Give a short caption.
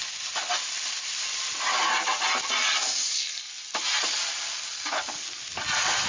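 Hamburger patty sizzling on a perforated metal grill pan over charcoal, with a metal spatula scraping under it, lifting and turning it, and pressing it down against the pan.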